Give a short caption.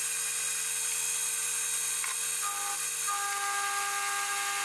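Milling machine spindle running with an end mill cutting a slot into a metal blank: a steady motor hum and high hiss.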